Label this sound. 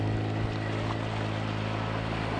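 outboard motor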